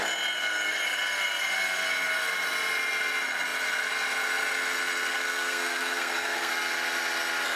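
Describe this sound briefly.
Wet tile saw's diamond blade cutting through a chunk of ore rock: a loud, steady grinding whine that shifts in tone as the stone is pushed into the blade.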